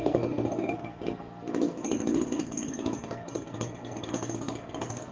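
A 40cc two-stroke chainsaw engine idling unevenly after being revved, cutting off suddenly near the end.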